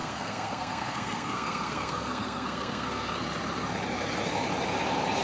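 Bus engine idling steadily under general street noise, growing slightly louder towards the end.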